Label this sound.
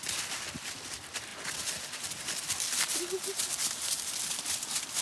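footsteps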